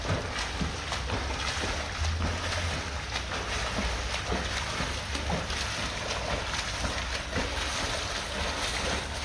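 A swimmer's arm strokes and kicks splashing continuously in pool water as he swims front crawl.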